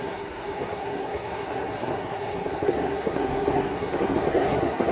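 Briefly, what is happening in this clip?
Electric passenger train crossing a steel girder railway bridge.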